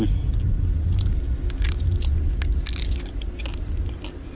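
Chewing and crunching on crisp cornmeal-fried rattlesnake meat and ribs: a scatter of short crunchy clicks over a steady low rumble.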